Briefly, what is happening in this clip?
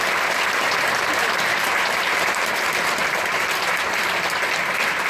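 Audience applauding.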